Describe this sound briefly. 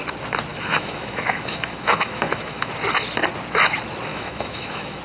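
Hands handling and pressing paper and fabric onto glued cardboard over a cutting mat.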